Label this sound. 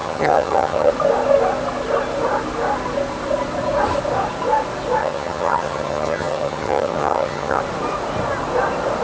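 animal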